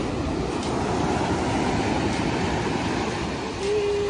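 Ocean surf breaking and washing up a coarse sand beach: a loud, steady wash of noise with wind buffeting the microphone. A brief steady tone sounds over it near the end.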